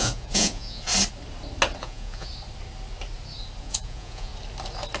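Hands handling parts on a motorcycle, around the carburettor and wiring: a few short scrapes and rubs in the first second or so, then sparse clicks, a sharper one about two seconds in and another about four seconds in.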